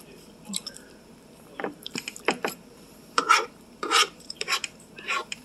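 Close-up eating sounds: chewing and mouth clicks over a mouthful of chicken fried rice, with small scrapes of a spoon against the plate. These come as irregular short clicks and scrapes, starting about one and a half seconds in.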